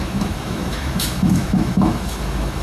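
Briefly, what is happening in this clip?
Scattered light clicks and knocks from a 12-string acoustic guitar's bridge pins and string ends being pushed into the bridge and handled against the guitar top.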